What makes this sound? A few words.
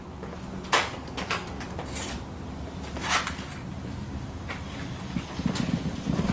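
motor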